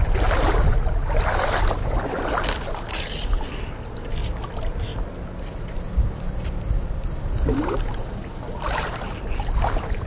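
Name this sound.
water splashing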